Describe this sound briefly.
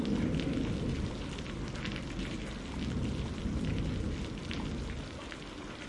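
Steady rain pattering.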